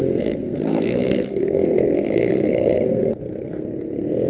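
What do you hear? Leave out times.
Trail motorcycle engine running under riding load, its pitch rising and falling as the throttle is opened and closed, with rattling from the bike over the rough track.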